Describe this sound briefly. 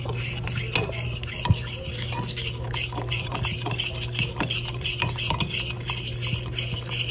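A metal fork stirring thick pancake batter in a glass bowl: quick, repeated wet scraping strokes, with the fork clinking against the glass.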